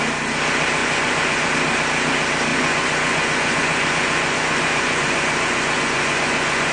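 Volkswagen 1.9 TDI (ALH) four-cylinder turbodiesel idling steadily at about 900 rpm. Its injection pump is not yet adjusted, so it is over-fuelling at idle, with injection quantity reading above the 9 mg/stroke limit.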